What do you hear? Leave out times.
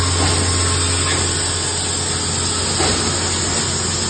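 Automatic blood bag making machine running.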